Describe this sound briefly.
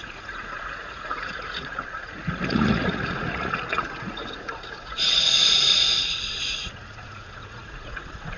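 Scuba diver breathing through a regulator underwater.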